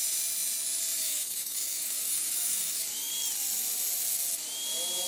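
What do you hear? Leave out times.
Angle grinder running with a cutoff disc, cutting through a brass pipe nipple, with a steady high hiss. The motor's pitch wavers up and down as the disc bites into the brass.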